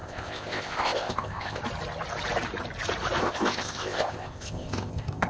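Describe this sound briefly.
Water splashing and trickling as a small channel catfish is reeled to the bank and thrashes at the surface, with a run of short sharp splashes.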